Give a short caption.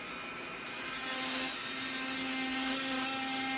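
Electric cast saw cutting off an arm cast.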